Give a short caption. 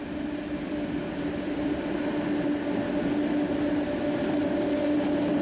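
Freight train passing a station at speed.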